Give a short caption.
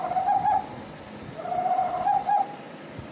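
An owl hooting.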